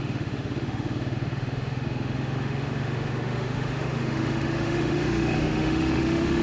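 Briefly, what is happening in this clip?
Motorcycle engine running steadily with a fast even pulse while being ridden, with road and wind noise on the bike-mounted phone.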